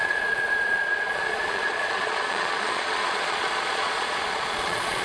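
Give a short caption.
Model jet turbine whining steadily in flight, its pitch drifting down and up with the throttle, over a constant rush of airflow on an onboard camera.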